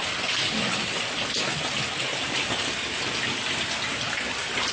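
Rain falling steadily, a constant hiss of water with a few faint sharp ticks of drops.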